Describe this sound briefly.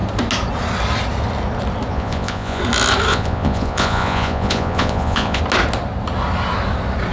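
Scattered clicks and taps of hands working a trunk lip spoiler onto a car's trunk lid.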